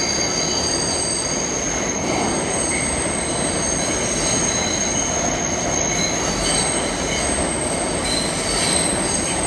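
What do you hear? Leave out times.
An R142A subway train on the 6 line running past on curved track, its wheels squealing in several high, steady tones over the rumble of the cars.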